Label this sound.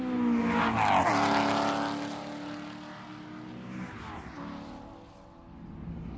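race car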